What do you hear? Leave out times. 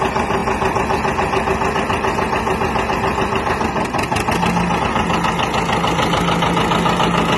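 1957 John Deere 720 Diesel's two-cylinder diesel engine running with a steady, even pulsing beat as the tractor is driven.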